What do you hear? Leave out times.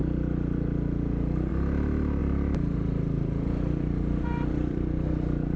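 Motorcycle engine working hard up a steep, rough gravel climb.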